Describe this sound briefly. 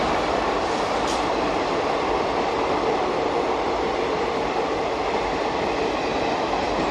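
Electric-hauled express train.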